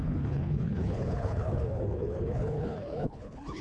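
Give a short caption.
A 5-inch FPV racing quadcopter's four brushless motors (Diatone 2205 2480KV) whining through their propellers, the pitch swinging up and down constantly with throttle.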